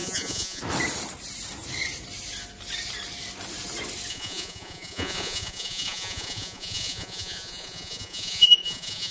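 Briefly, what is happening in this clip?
Servo-driven quadruped spider robot walking on a ceramic tile floor: its plastic feet tap and click on the tiles at irregular intervals, some taps with a brief high ring, over a steady hiss.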